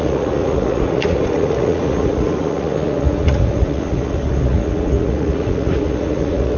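Steady high-pitched insect drone over a low rumble of wind and water, broken by two short sharp clicks, about one and three and a half seconds in.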